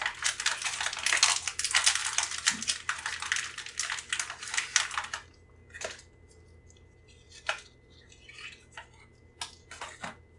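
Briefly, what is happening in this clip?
Sealed plastic pouch of an HP 667 ink cartridge being torn open and crinkled by gloved hands.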